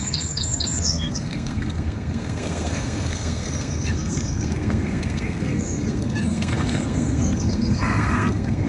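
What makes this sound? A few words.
duck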